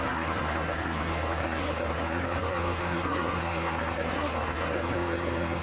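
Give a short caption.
John Deere 410E backhoe's 4.5-litre four-cylinder diesel engine running.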